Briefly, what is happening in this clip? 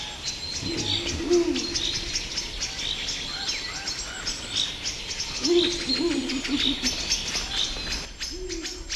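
Ural owl hooting.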